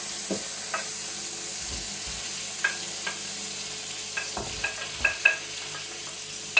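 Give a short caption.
Chicken pieces and tomatoes sizzling in a frying pan on the hob.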